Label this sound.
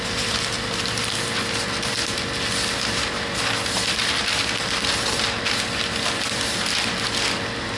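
paper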